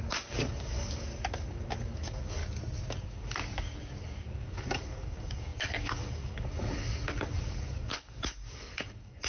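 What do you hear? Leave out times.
Farrier's driving hammer tapping horseshoe nails through a steel shoe into a horse's hoof, in runs of quick, sharp metallic strikes.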